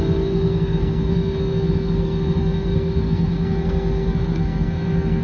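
Airliner cabin noise while taxiing, heard from inside the cabin: the jet engines running at idle as a steady rumble with a low hum and a steady whine.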